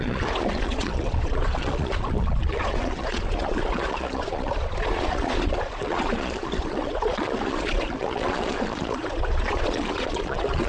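Kayak paddle dipping and splashing in the water, with water gurgling along the hull.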